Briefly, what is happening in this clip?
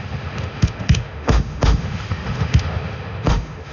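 Aerial firework shells bursting in irregular succession, with dozens of sharp booms and cracks and a low rumble of echo between them.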